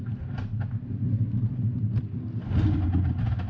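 Motorcycle engine idling with a steady low hum. It runs louder for about a second around two and a half seconds in, and a few sharp clicks sound over it.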